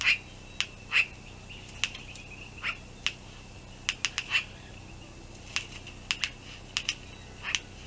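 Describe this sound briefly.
Black-billed magpie chattering: short, harsh notes, some in quick runs of four or five and some single and louder, faint against a steady background hiss.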